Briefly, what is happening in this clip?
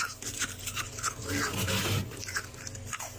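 Thick, powdery freezer frost being scraped and dug out with a plastic spoon: a dense, continuous crackly crunching with many small sharp clicks.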